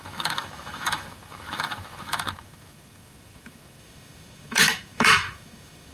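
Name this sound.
model train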